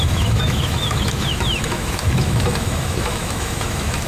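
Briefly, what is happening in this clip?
Steady rain pattering against a window pane, mixed with scattered sharp pops and crackles of a wood fire.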